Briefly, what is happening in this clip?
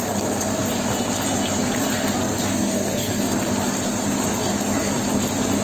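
Mysore pak batter of gram flour, sugar syrup and ghee bubbling and sizzling steadily in a pan on the stove.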